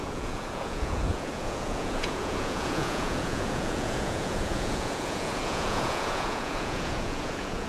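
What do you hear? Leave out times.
Ocean surf breaking.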